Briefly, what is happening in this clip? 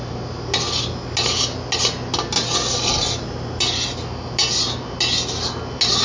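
A utensil scraping cooked ground meat out of a black wok into a stainless steel mixing bowl, with about a dozen short, irregular scrapes and clinks of metal on metal.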